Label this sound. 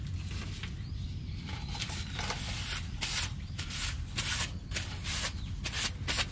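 paper filter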